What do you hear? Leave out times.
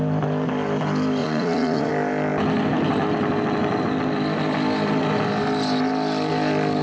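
Holden Commodore ute's engine held at steady revs through a smoky burnout, its wheels spinning, with the pitch shifting a couple of times as the throttle is changed.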